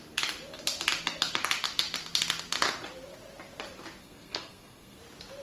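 Plastic shrink-wrap being torn and peeled off a new phone box: a dense run of crinkling crackles for about the first three seconds, then a few scattered rustles.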